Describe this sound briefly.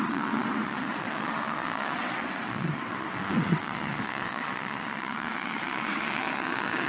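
Steady distant rushing drone of an aircraft passing overhead, slowly swelling.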